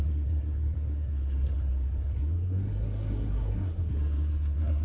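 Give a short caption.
Compact wheel loader's diesel engine running, heard from inside the cab, with heavy low rumble; its pitch rises and falls several times as the engine speeds up and drops back.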